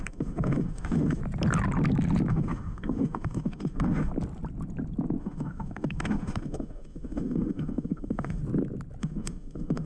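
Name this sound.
water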